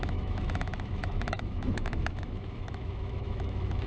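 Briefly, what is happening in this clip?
Chevrolet S10 pickup under way: a steady engine drone and road noise heard from inside the cab. Scattered light clicks run through it, with one sharp knock late on.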